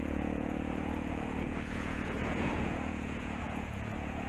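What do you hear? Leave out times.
Honda dirt bike's single-cylinder four-stroke engine running while riding, its note dropping and picking up again a few times as the throttle changes, with rattling and rustling from riding over rough grass.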